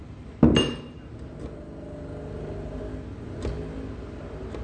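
One sharp metallic clank of a tool or part against metal about half a second in, ringing briefly; then a low steady hum with a couple of faint clicks.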